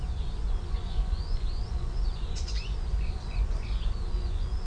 Berlin, Tempelhofer Feld - former shooting range, ambience
08:00 Berlin, Tempelhofer Feld
Deutschland, 2 June 2020